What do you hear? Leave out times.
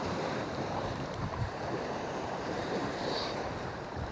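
Wind buffeting the microphone, with sea waves washing against a rocky shore.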